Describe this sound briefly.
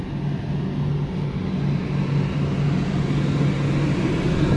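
Electric blower fan keeping an inflatable bounce house inflated, running with a steady low hum.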